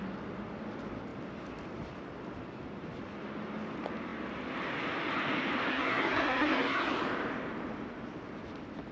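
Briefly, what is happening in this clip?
Street traffic noise beside a wide road.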